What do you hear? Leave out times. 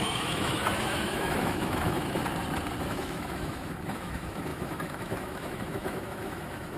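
Power Wheels ride-on toy Ford Mustang driving away: its electric motor and gearbox whirring and its hard plastic wheels rattling over concrete and gravel, a steady rolling clatter that slowly fades.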